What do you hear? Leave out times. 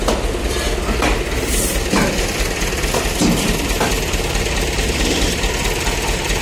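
Farm tractor's diesel engine idling with a steady low knock, and a few sharp metallic clinks over it.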